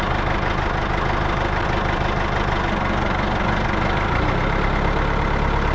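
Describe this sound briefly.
Ford 5600 tractor's three-cylinder diesel engine running at idle shortly after starting.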